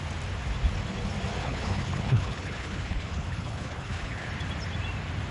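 Steady rain falling outdoors, with one short, louder low sound about two seconds in.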